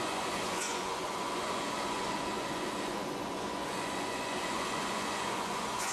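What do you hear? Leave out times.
Wide-format roll-to-roll inkjet printer running: a steady mechanical drone with a thin, high, even hum.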